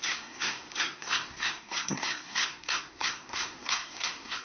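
Hand-twisted pepper mill grinding pepper, a steady run of short ratcheting scrapes at about three a second, stopping near the end.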